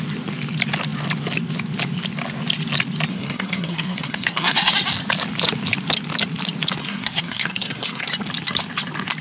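Goat kid suckling on a feeding bottle's nipple: a quick, irregular run of wet clicks and slurps, with a faint bleat about four and a half seconds in.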